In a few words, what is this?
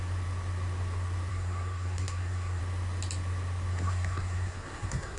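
computer keyboard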